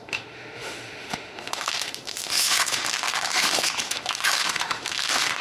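A few light clicks, then a trading card pack's foil wrapper being torn open and crinkled for about four seconds as the cards are pulled out.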